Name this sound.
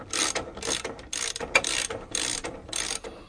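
ratchet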